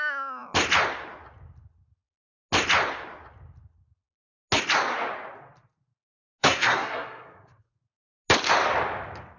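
A wavering pitched tone ends about half a second in, followed by five identical crashing hits about two seconds apart, each fading away over a second or so.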